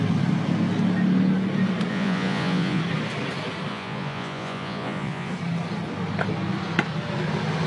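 Steady vehicle drone with road hiss, typical of riding in or beside road traffic. Two short clicks are heard a little past the middle.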